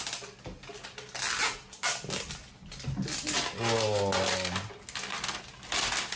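Printed plastic wrapper being torn and crinkled off a giant plastic toy egg, in a run of short ripping and rustling bursts. A child's voice is heard briefly about four seconds in.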